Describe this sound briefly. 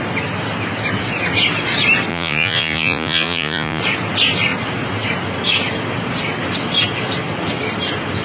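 Weaver birds chattering.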